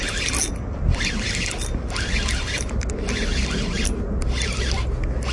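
Spinning reel being cranked on a line retrieve, a whirring gear sound in runs broken by brief pauses about once a second, over low wind rumble on the microphone.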